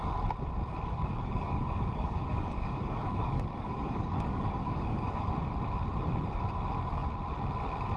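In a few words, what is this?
vehicle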